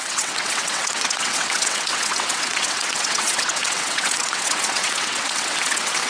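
Steady rain falling, with many separate drops ticking on a hard surface.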